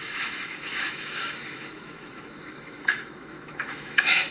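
Plastic storage drawers and their contents being handled, with low rattling and scraping and several sharp clacks about two and a half to four seconds in.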